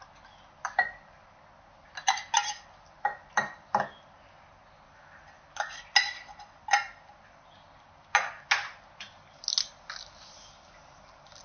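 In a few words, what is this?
tin can and bowl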